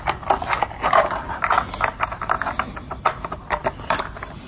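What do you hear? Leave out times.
Irregular plastic clicks and taps as an emergency-stop button and its holder are handled and fitted onto a 3D-printed plastic control case.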